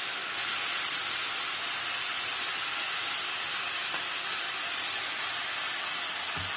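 Steady sizzling hiss of sauce-coated fried chicken, onion and capsicum cooking in a hot kadai, with a faint tick about a second in and a short low knock near the end.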